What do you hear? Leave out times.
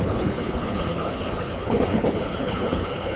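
SNCF Z 50000 (Francilien) electric multiple unit accelerating away from a standstill.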